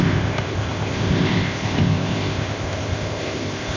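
Steady street background with a low engine hum from a motor vehicle running nearby.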